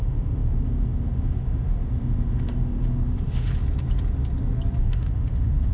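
Steady low rumble of a car on the move, heard from inside: engine and road noise, with scattered light clicks and ticks in the second half.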